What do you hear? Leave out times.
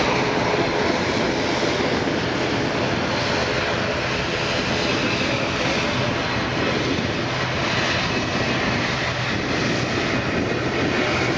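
Jet engines of Airbus narrowbody airliners taking off and moving on the runway.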